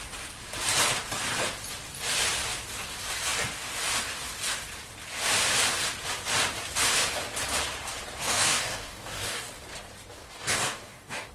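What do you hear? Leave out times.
Irregular rustling and hissing, with a few knocks, as a steam-softened wooden boat runner is taken out of its steamer and handled; steam escapes as it comes out.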